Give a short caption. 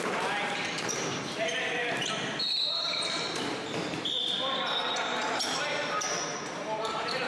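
Dodgeball game in a large, echoing sports hall: players shouting and calling to each other, with foam balls thudding on bodies and the wooden floor.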